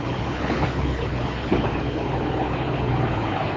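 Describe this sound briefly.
City street traffic rumbling steadily, with a heavy vehicle such as a bus or tram passing with a low drone.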